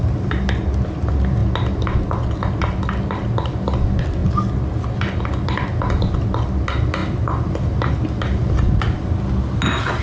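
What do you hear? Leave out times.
A wooden spoon tapping and scraping in a small wok as food and sauce are added and stirred.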